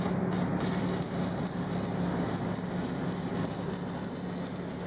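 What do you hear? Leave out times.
Electric arc welding on the steel shaft and pillow-block assembly: the arc runs as a steady, even noise.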